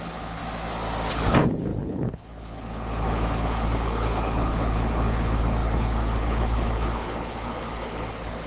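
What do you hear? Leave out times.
Bryant 3-ton straight-cool condensing unit running, its Copeland scroll compressor humming steadily under the condenser fan's air noise.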